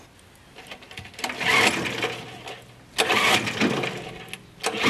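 Three pulls on the recoil starter cord of a Suffolk Super Punch/Colt lawnmower, turning the engine over. Each pull is a short whirr that starts suddenly and fades, about a second and a half to two seconds apart.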